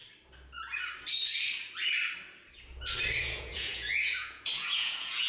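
Budgerigars and other small pet parrots squawking and chirping in quick bunches of short, high calls, with two brief lulls.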